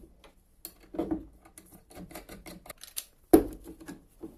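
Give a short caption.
Steel parts of a homemade angle-grinder table clicking and clattering as they are handled: a steel plate shifting in the slotted bracket and a bolt and nut being fitted.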